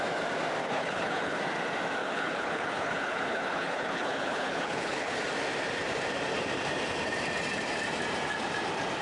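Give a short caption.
Freight train of container wagons rolling past at speed: a steady rumble of wheels on rails with some clickety-clack and faint high squealing tones.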